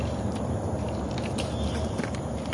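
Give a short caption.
Outdoor ambience.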